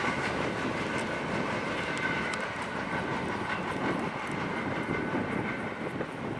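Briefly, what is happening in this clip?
Empty steel coal hopper cars of a freight train rolling past, their wheels clicking rhythmically over the rails, the sound slowly fading as the train moves away.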